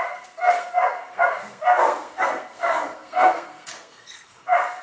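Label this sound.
dog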